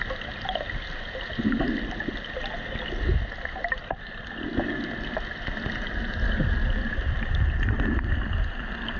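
Muffled underwater sound from a submerged camera: water rushing and swirling in low surges every second or two, with scattered faint clicks.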